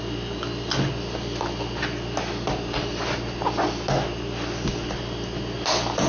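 Small clicks, ticks and rubbery rustles of hands working a rubber lens outsert over the lens of an M17 gas mask and its cloth chemical protection hood, with a few louder rustles about two-thirds of the way through and near the end.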